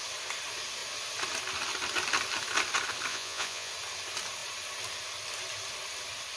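Sliced leeks and celery sizzling in oil in a pot, a steady hiss. About one and a half to three and a half seconds in comes a run of crackly rustles as grated parmesan is shaken out of a plastic packet into the bowl.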